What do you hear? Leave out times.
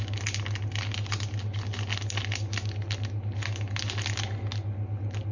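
Small plastic seasoning sachet crinkling as a fork scrapes sticky seasoning out of it.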